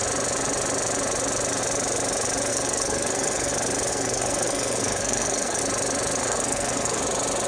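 35mm film projector running: the rapid, even clatter of the film being pulled through the mechanism, with a steady low hum underneath.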